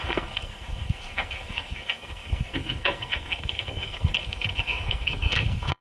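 Husky puppies scampering on concrete: a quick, irregular patter of light paw and claw clicks, with one sharper click about two and a half seconds in. The sound stops abruptly near the end.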